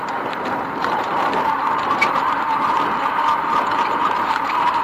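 Steady rushing tyre and wind noise of a bicycle rolling along a paved trail, picked up by a camera mounted on the bike, with faint irregular rattling clicks.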